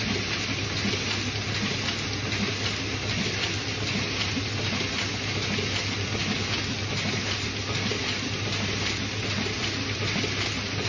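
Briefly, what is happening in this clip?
Zhongye small offset printing press running steadily while it prints, with a fast, even mechanical clatter over a constant low hum.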